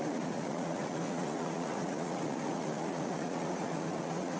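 Steady rushing of creek water, an even noise with no breaks or distinct sounds.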